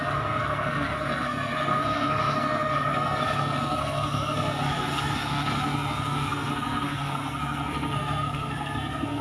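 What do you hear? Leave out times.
A John Deere tractor's diesel engine running steadily under load as it pulls a seed drill.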